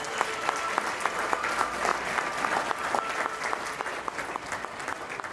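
Guests applauding, with many hands clapping that gradually thin out and fade away toward the end.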